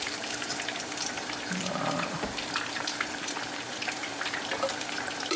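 Fish frying in oil in a skillet: a steady sizzle full of scattered crackles and pops. One sharp knock sounds near the end.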